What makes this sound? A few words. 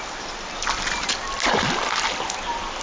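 fish splash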